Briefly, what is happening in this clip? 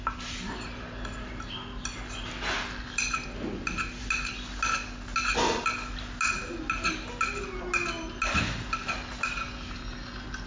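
Chopsticks tapping and scraping against a ceramic bowl while stirring and gathering instant noodles.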